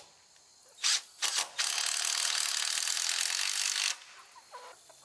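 Cordless drill driving a screw into a wooden board: a few short bursts and clicks as the bit catches, then a steady run of about two seconds that stops abruptly.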